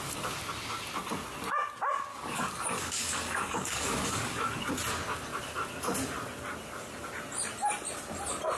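Five-week-old puppies giving short, high yelps and whimpers while playing over a tug toy, with two loud ones about one and a half seconds in and two more near the end, over continual scuffling.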